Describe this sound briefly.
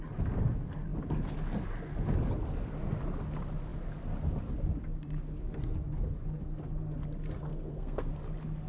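Fishing boat at sea.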